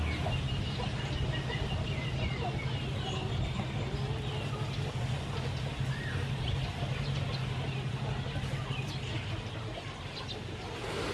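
Birds chirping and calling in short notes, over a steady low hum that fades out about nine seconds in.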